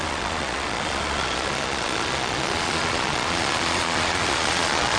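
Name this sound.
wind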